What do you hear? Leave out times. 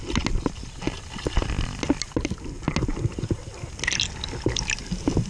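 Underwater sound picked up by a diver's camera: a constant scatter of sharp clicks and crackles, with a few louder gurgling rushes of water and bubbles.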